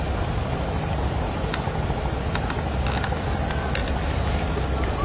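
A steady, high-pitched insect chorus, crickets by its sound, over a low rumble, with a few faint scattered ticks.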